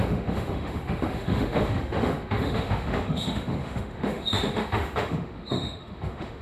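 Passenger train coaches rolling past on the rails: rapid clatter of wheels over rail joints with a low rumble and several brief high wheel squeals. It fades near the end as the last coach pulls away.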